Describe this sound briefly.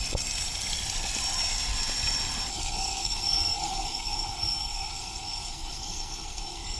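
Thin, high, steady whine of a radio-controlled model boat's battery-powered electric motor running on a 7.4-volt pack, over a steady hiss of water.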